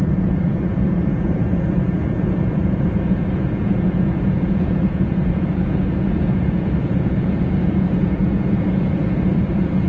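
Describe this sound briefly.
Steady cabin hum inside an Airbus A320 taxiing with its jet engines at idle, with a faint steady whine over it.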